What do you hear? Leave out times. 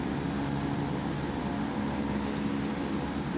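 Steady mechanical drone with a few low humming tones, unchanging in level throughout.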